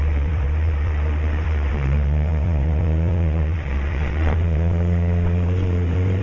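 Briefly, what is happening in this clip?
Lada 2107's four-cylinder engine heard at the tailpipe through an aftermarket 50 mm sport exhaust and sport muffler while driving.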